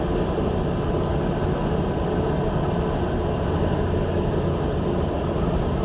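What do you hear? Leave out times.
Single-engine light aircraft's engine and propeller running steadily in flight, heard inside the cockpit: a loud, even drone with a few steady tones over it.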